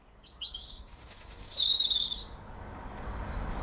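Small birds chirping outdoors: a short high call about half a second in, then a higher trill and a lower twittering phrase that die away by about halfway through.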